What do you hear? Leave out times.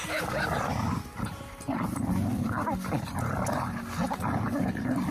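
Boxer dogs play-wrestling and vocalising.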